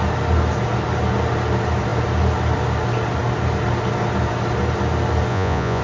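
A steady low machine hum with a faint hiss above it, unchanging throughout.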